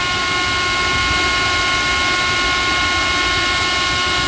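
Pro's Choice X-5000 ozone machine running: its motor whines at a steady pitch over an even hiss.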